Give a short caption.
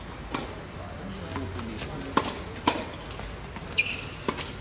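Tennis ball struck by racquets and bouncing on a hard court during a fast doubles exchange at the net.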